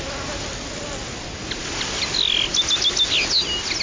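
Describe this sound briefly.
Small birds singing over an open field.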